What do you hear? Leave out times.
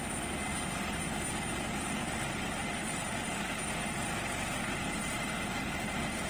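A rescue helicopter's turbine engines and main rotor running steadily on the ground before takeoff.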